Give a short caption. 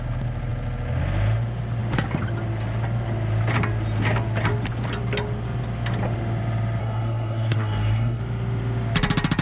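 Yanmar B37 mini excavator's diesel engine running, with a few knocks as the boom is positioned.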